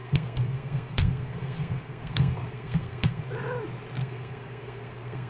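Kittens playing: scattered light clicks and taps from their movement, over a steady low hum. A short kitten meow comes about three and a half seconds in and another near the end.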